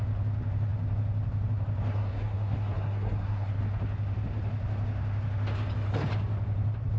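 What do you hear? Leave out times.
Semi-truck diesel engine running at low revs as the tractor reverses slowly toward a trailer, a steady low drone.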